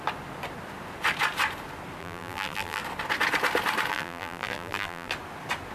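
Japanese quail dust-bathing in sand in a plastic tub: quick rustling and ticking of flicked sand and shaken feathers. There is a short flurry about a second in, a longer, denser one around two and a half to three and a half seconds in, and scattered single ticks after.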